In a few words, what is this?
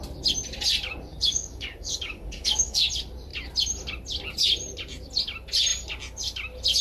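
songbird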